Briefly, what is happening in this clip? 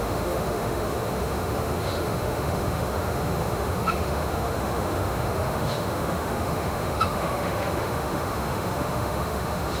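River ambience.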